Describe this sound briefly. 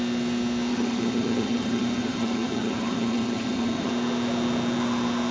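Steady electrical hum, one unchanging low tone with a fainter one above it, over a constant background hiss.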